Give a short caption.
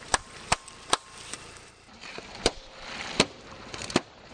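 A string of objects crushed under a car tyre: sharp pops, cracks and crunching as balloons burst and brittle things break, in several separate bursts.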